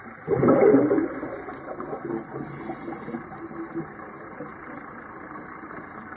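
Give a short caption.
Underwater ambience on a diver's camera.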